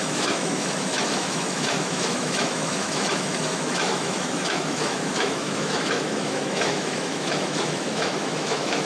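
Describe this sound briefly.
ZKT-700B window patching machine running.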